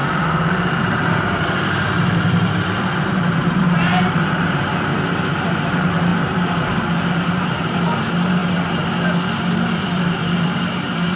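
Loud, steady droning sound with a strong low hum, unbroken throughout, and a brief hiss about four seconds in.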